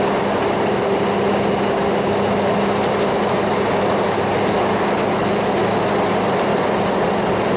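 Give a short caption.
1938 Austin 10 Cambridge's four-cylinder side-valve engine running steadily as the car cruises, an even engine note under heavy wind and road noise.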